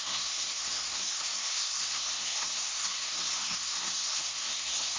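Diced pork and onion sizzling in oil in a nonstick wok, a steady loud hiss, with light scrapes as a silicone spatula stirs them.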